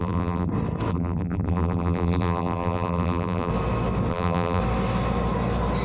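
Auto-rickshaw engine running steadily under way, a constant low hum with road noise, heard from inside the open passenger cabin.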